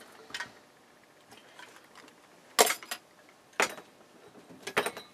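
Metal microwave oven parts handled on a workbench: a few separate sharp clicks and clunks, the loudest about two and a half seconds in and another a second later.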